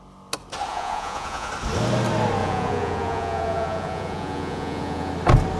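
Mercedes-Benz E500 estate's 5.0-litre V8 starting: the starter cranks for about a second, the engine catches about two seconds in with a brief rise in revs, then settles into a smooth, steady idle. A single thump comes near the end.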